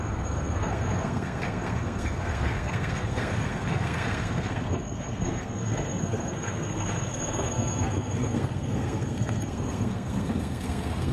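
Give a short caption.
Electric trams running on street track.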